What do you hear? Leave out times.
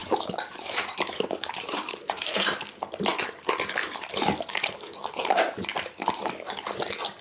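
Pit bull chewing and crunching a raw pony rib close to the microphone: irregular, rapid cracks and crunches of teeth on bone throughout.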